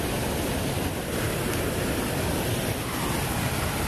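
Steady rush of a waterfall and river current, an even wash of water noise.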